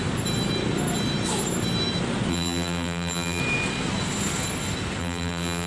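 Diesel engine of a long-distance coach bus running steadily as the bus moves off slowly, a low, even rumble.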